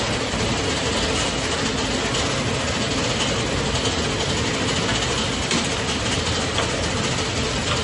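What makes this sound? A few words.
reeling machine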